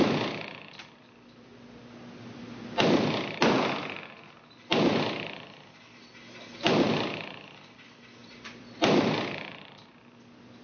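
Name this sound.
pistol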